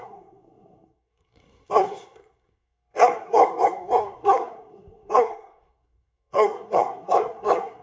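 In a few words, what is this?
dog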